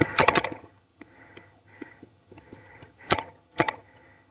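Paintball marker firing, a Spyder pistol shooting blind over cover: a quick burst of about four sharp pops near the start, then two single pops about half a second apart a little past three seconds in.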